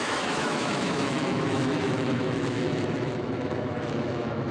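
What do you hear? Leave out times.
F-22 Raptor's twin F119 turbofan jet engines, loud as the fighter passes close.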